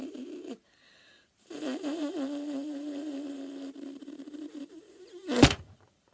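A woman's lips buzzing as air is blown through them, imitating a buzzing fly: a steady low buzz with a slightly wavering pitch. It breaks off under a second in, starts again about two seconds in, and ends with a short, very loud burst near the end.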